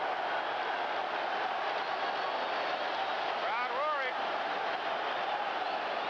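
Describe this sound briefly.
Boxing arena crowd noise, a steady din of many voices shouting, with whistles rising and falling above it at several moments.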